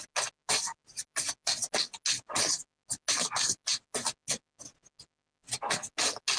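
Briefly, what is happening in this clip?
Tarot deck shuffled by hand.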